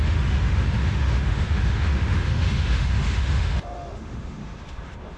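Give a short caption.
A train passing on the rail line.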